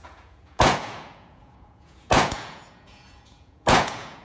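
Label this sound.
gunshot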